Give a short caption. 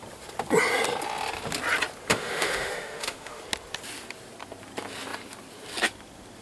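Handling noises in a car's engine bay.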